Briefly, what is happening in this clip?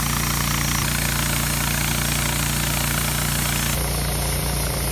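Woodmizer LT15 sawmill's engine running steadily.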